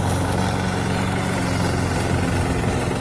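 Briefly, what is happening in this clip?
Gas lawn mower engine running steadily at an even pitch as the radio-controlled mower drives and cuts grass.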